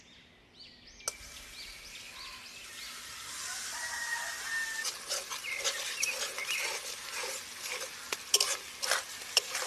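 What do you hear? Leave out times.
Spice paste frying and sizzling in a steel kadai, stirred with a metal spatula that clacks and scrapes against the pan.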